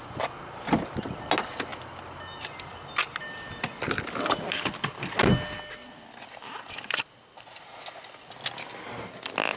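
A Volkswagen Jetta's driver door being opened and someone climbing into the seat: a run of clicks, knocks and handling thumps, the loudest about five seconds in, with a few short beeping tones around two and a half seconds in. Keys rattle at the ignition near the end.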